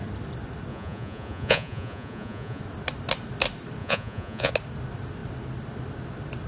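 Steady hum of a bakery deck oven running, with several sharp clicks, most of them between one and a half and four and a half seconds in.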